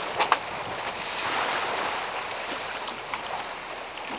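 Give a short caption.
Small waves lapping against a moored sailboat's hull and the shore, with wind on the microphone.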